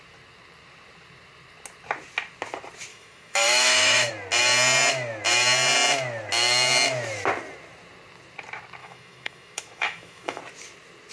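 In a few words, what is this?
electrofishing inverter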